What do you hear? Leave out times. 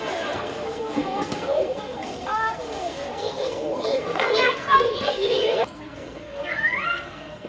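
Young children playing and chattering in a crowd, many small voices overlapping.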